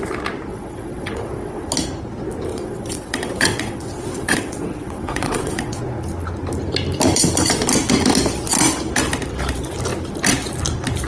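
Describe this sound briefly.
Close-up chewing and mouth sounds of someone eating chicken biryani by hand, with scattered short clicks and smacks.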